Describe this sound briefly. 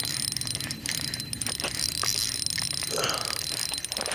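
A faint, steady high-pitched drone, with scattered light clicks and brief rustles from a spinning rod and reel being handled while a hooked bass is played.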